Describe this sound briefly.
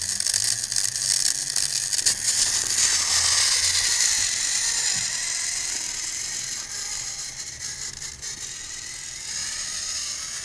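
A battery-powered TrackMaster toy engine's small motor and gears whirring steadily as it runs along plastic track, growing louder and softer as it comes nearer and moves away.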